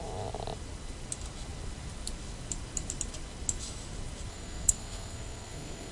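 A handful of faint, sharp computer-mouse clicks at uneven intervals, over a steady low hum.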